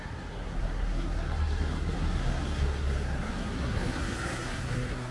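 A motor vehicle passing close by on the street: a low engine rumble that comes up suddenly about half a second in, with tyre and road hiss growing toward the middle, then easing off.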